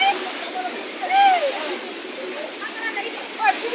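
Steady rushing of a mountain stream, with men's voices calling out briefly over it, one call about one and a half seconds in and several more near the end.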